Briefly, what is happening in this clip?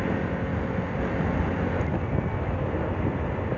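Motor scooter engine running at road speed, with wind and road noise on the microphone.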